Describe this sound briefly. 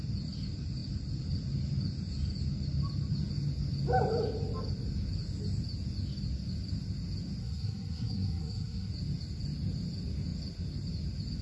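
Crickets chirring in a steady high drone.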